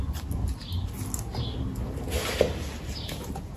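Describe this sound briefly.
Handling noise from a flexible plastic-and-rubber mini tripod being bent and turned in the hands: soft rubbing and light clicks.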